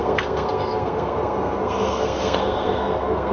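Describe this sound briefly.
EMD SW9 switcher's 12-cylinder two-stroke diesel running steadily as the locomotive creeps forward at low speed.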